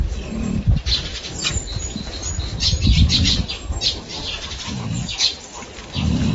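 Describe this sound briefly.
Dogs play-fighting.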